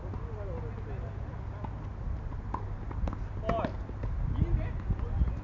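A few sharp tennis-ball knocks on an outdoor hard court, bunched in the middle, over a steady low rumble, with people talking faintly.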